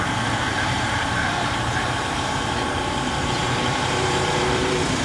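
Steady engine noise of idling vehicles, an even hum with no sharp events.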